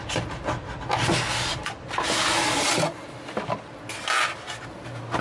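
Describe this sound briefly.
Hands handling a cardboard toothbrush box.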